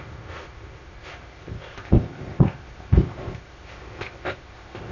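Three dull thumps about half a second apart, with a few fainter clicks, over a low steady hum.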